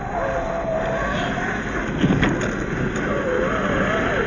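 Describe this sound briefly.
Scale RC crawlers' brushed 540 electric motors and gear trains whining, the pitch rising and falling as the throttle is worked, with tyres crunching over loose gravel and dirt.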